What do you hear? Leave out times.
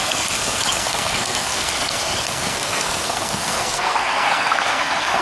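Wood campfire crackling under fish grilling on a stick rack: a steady sizzling hiss with scattered small pops.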